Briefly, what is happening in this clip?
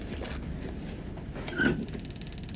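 Brass Morse telegraph key clicking as an operator taps out a distress message in Morse code.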